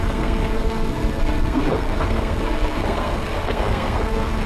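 Steady wind noise on the microphone with sea water washing against the rocks, with faint scattered small splashes.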